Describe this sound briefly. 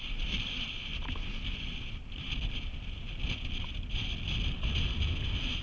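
Wind buffeting the microphone: an uneven low rumble with a steady hiss over it.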